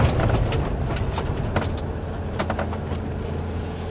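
Motorhome driving slowly over a rough, wet estate road, heard from inside the cab: a steady low engine and road rumble with scattered short clicks and rattles.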